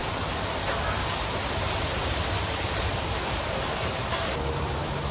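Steady sizzling hiss of chicken and vegetable stir fry frying on a hot flat-top griddle.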